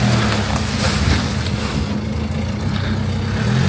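Ford Ranger pickup's engine running steadily at low revs as the truck crawls slowly along a muddy, snowy track.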